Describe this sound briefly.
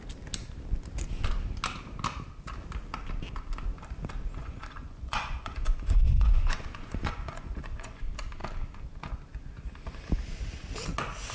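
Screwdriver working at the screws of a Jelly Comb wireless mouse's plastic housing: irregular clicks, taps and scrapes of metal on plastic.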